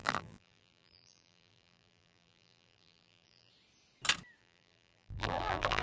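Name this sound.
tractor engine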